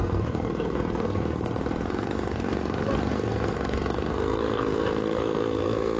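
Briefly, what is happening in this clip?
An engine running close by.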